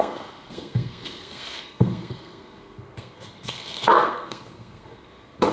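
Kitchen knife cutting raw potatoes into wedges and knocking on a wooden surface: about half a dozen separate cuts and knocks roughly a second apart, the loudest about three and a half seconds in.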